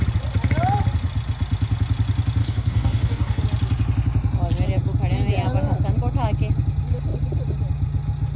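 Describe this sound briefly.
A vehicle engine idling steadily close by, with people talking in the background.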